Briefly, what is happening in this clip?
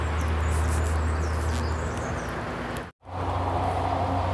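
Uneven low rumble, like wind buffeting the phone's microphone, with faint crackles from burning firewood.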